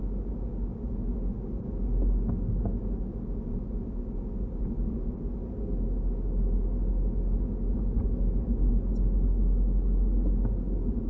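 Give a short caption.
Steady low rumble of a car driving, engine and tyre noise heard from inside the cabin through the dash cam's microphone.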